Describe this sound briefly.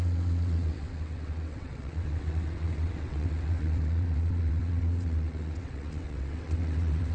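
Car engine and road noise heard from inside the cabin while driving on a highway: a steady low drone with a faint engine hum, dipping briefly a few times.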